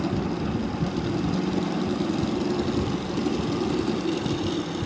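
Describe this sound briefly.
Homemade axial-flux BLDC motor running on one of its two stators, driven by a small BLDC controller board: a steady electrical-mechanical hum with two held low tones.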